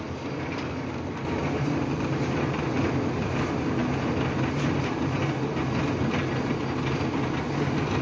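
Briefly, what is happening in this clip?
Factory machinery running steadily.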